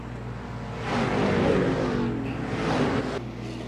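Dirt-track hobby stock race cars' engines going by, the engine noise swelling about a second in with its pitch dropping as they pass, then falling away suddenly at a cut.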